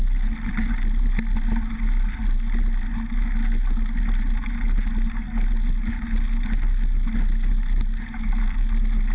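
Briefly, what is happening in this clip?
Mountain bike rolling over a gravel dirt track, heard through a bike-mounted camera: a loud, steady rumble of knobby tyres on loose stones, with frame vibration and wind on the microphone.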